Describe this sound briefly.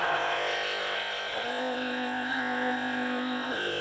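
Harbor Freight benchtop thickness planer cutting solid oak boards.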